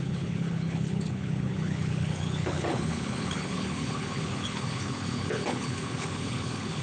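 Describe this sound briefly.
Steady low rumble of engines in the background, with high whining tones that slide down and back up. There are short sharp clicks of hand tools on the engine parts.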